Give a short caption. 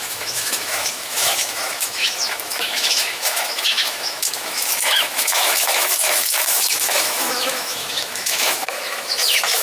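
A kitten's paws scratching and raking sand in a plastic litter tray: short rasping scrapes that come in irregular flurries.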